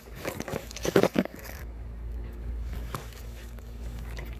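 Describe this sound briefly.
Handling noise: a fabric plush toy and fingers rustling and rubbing close to the phone's microphone, with scrapes and knocks.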